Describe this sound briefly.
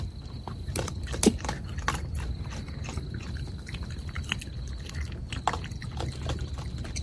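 Raccoon eating grapes: faint, scattered wet chewing and biting clicks with an occasional louder click.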